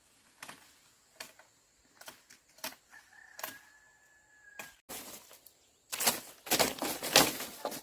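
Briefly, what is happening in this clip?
Insects buzzing steadily at a high pitch, with scattered light clicks and rustles of leaves and twigs.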